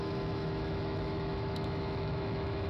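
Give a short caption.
Aircraft cabin noise during the climb after takeoff: the engines running at high power as a loud, steady rush with several steady humming tones through it.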